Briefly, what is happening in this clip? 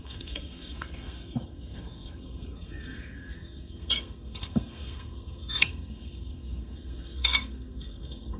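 Scattered sharp clinks and taps of utensils on a plate during a meal of fried fish, about ten in all, over a low steady hum, with chickens clucking faintly in the background.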